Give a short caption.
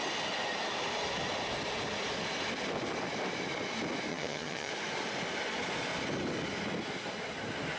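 A container freight train of loaded flat wagons passing close by at speed, hauled by a Class 66 diesel. Its wheels keep up a continuous rumble and clatter over the rails and pointwork, with a thin high wheel squeal at times.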